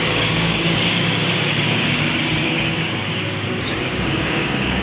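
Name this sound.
traffic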